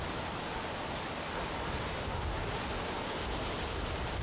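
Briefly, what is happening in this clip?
Outdoor ambience with a steady, thin, high-pitched insect tone over a faint hiss.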